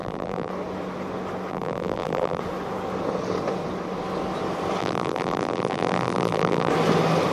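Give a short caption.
Powerboat engines running at speed as boats pass close by.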